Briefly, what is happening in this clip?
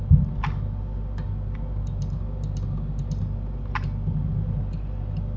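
Scattered, irregular keystrokes and clicks on a computer keyboard and mouse while working in 3D software, a dozen or so short taps spread unevenly, over a steady low hum.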